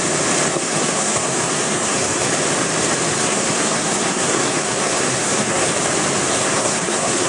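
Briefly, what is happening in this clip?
Boeing B-17G bomber's Wright R-1820 Cyclone nine-cylinder radial engines running steadily with propellers turning, a loud, even noise that holds level throughout.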